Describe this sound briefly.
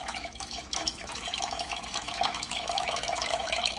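Elderberry juice pouring in a thin stream from a spout and splashing into a partly filled stainless steel pot.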